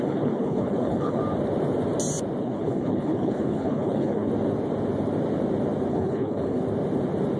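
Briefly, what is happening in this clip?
Steady road and wind noise of a car driving along a highway, picked up inside the vehicle.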